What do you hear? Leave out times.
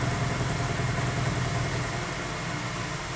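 Lagun vertical milling machine running.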